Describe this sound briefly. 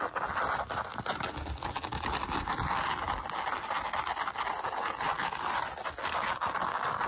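Fast, close-up ASMR hand sounds: fingers rubbing and scratching right at the microphone, mixed with unintelligible whispered mouth sounds.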